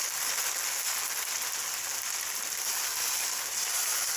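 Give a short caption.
Thin rava dosa batter sizzling on a hot nonstick tawa, a steady high hiss that slowly dies down as the lacy dosa sets.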